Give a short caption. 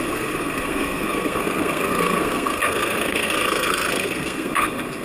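Inverted roller coaster train climbing its chain lift hill: a steady low mechanical rumble with a few sharp clanks near the crest.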